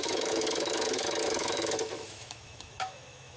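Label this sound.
chainsaw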